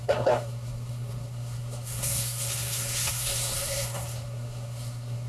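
Two sharp metallic clinks about half a second in, then a water tap runs for about two seconds and stops. A steady low hum is heard throughout.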